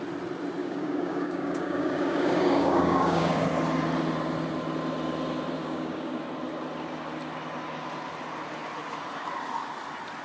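A motor engine passing by: a steady hum that swells to its loudest about two and a half seconds in, then slowly fades away.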